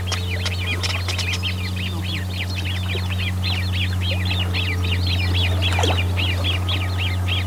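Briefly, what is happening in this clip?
Outdoor pond ambience.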